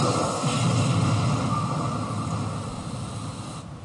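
A steady rushing noise that slowly fades and cuts off near the end.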